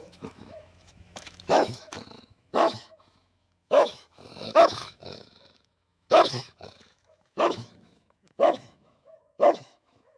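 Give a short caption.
A dog barking aggressively.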